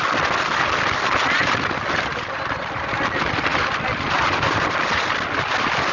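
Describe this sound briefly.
Steady rush of wind and road noise from a vehicle riding along a paved road.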